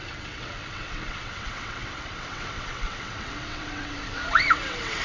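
Rapids of a river raft ride rushing and churning around the raft in a steady watery rush. About four and a half seconds in, a short high squeal rises and falls over it.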